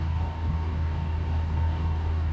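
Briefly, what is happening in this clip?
Heavy diesel engines of an excavator and dump truck running steadily at a low drone, with a faint steady whine over them.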